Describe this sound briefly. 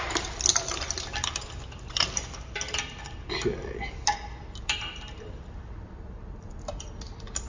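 Wiring harness being handled and untangled: plastic connectors and the braided loom clatter and rustle.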